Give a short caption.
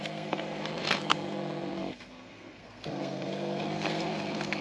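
Brown tabby cat growling low with a fish in its mouth, guarding its food from others.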